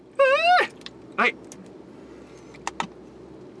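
A man's short, high-pitched rising squeal of a voice, followed by a spoken "hai". Two light clicks come close together about three seconds in.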